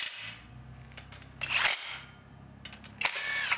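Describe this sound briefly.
Bolts being run into a VR38DETT engine's aluminium bell housing: first a quick, irregular string of metal clicks and clinks.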